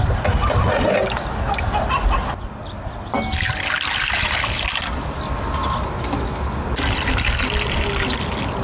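Chicken-and-ginseng broth ladled out of a cast-iron cauldron and poured into a bowl, splashing and trickling in three pours, over a steady low rumble.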